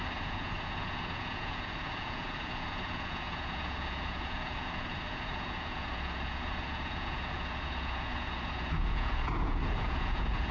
Via Trieste, Savogna DIsonzo GO, Italy - Quarry Devetachi
Quarry devetachi, crushing stones, trucks bring in new material.
Recorded with LOM Uši Pro, AB Stereo Mic Technique, 50cm apart.
Cava Devetachi
UTI Carso Isonzo Adriatico / MTU Kras Soča Jadran, Friuli Venezia Giulia, Italia, 23 December 2020, 10:32